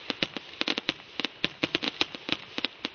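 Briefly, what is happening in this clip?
Aerial fireworks display.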